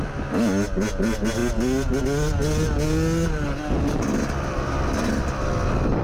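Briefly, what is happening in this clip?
Dirt bike engine running while riding, its pitch rising and falling with throttle and gear changes.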